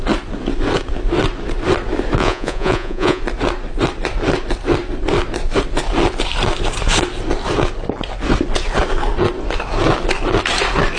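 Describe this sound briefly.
Soft shaved ice being chewed: dense, rapid crunching with no pause.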